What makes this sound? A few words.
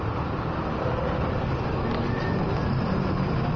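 traffic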